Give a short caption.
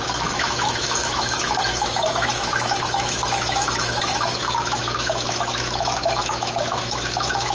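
Aquarium water trickling and bubbling steadily at the surface, over a low steady hum.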